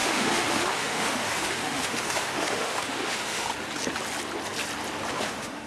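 Small waves washing and lapping at a shallow, muddy shoreline, a steady rushing wash that eases a little near the end.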